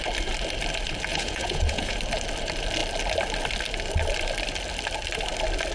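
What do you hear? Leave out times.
Underwater ambience picked up by a submerged camera: a steady, muffled wash of water with many faint scattered clicks and crackles, a few sharper clicks standing out now and then.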